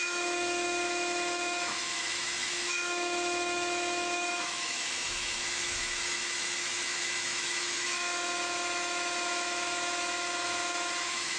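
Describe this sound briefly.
An abrasive wheel grinding a rotating steel workpiece on a grinding machine, with a steady high hiss.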